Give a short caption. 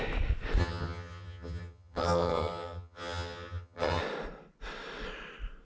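A person breathing heavily close to the microphone: a string of long, noisy breaths in and out.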